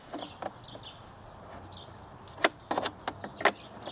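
Hard plastic clicks and knocks as a plastic safety key is pushed into its slot in an electric mower's plastic battery compartment: a few faint ticks early, then five or so sharp clicks in quick succession from about two and a half seconds in, the first the loudest.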